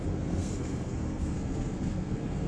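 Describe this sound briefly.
Tatra T3 tram running along the rails, heard from inside the car: a steady rumble of wheels and running gear with a constant hum, broken by a few sharp clicks.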